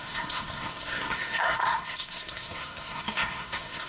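A dog gives two quick high-pitched whimpers back to back about one and a half seconds in, over the faint rustle of a quilt being unfolded.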